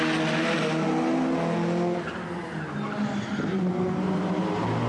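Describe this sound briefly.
Citroen Saxo rally car's engine revving hard and lifting off again and again as it is driven through the course, with tyres squealing on the tarmac.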